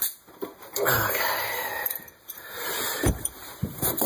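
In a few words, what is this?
breathing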